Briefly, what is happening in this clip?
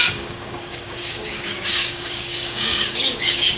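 Ringneck parakeets squawking in many short, irregular bursts while an adult feeds its chicks at the nest hole: the chicks' begging and feeding calls. A faint steady hum runs underneath.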